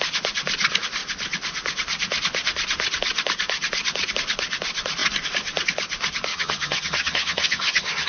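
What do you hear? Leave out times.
Friction fire-lighting: a hand drill made from a grass tree flower stalk, spun back and forth between the palms, rubbing against a wooden hearth board in a fast, even rhythm of strokes.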